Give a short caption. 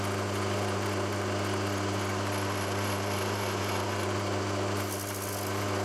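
Milling machine spindle running steadily with a low, even hum while an edge finder turns in it, locating the edges of a steel block. A few short, faint scratchy sounds rise over the hum now and then.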